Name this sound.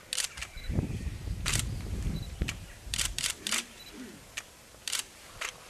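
camera shutter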